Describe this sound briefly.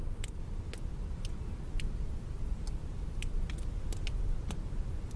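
Light rain: scattered raindrops ticking at irregular intervals over a low, steady wind rumble.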